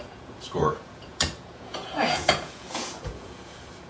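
A metal utensil clinking against a glass bowl as ground beef is scooped out, with a few sharp clinks spread over the seconds.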